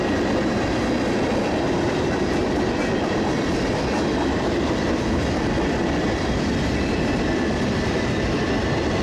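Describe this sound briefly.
Freight train of covered hopper grain cars rolling past close by: steady loud rumble and rattle of steel wheels on the rails, with clickety-clack as the wheels pass over rail joints and a faint high steady squeal.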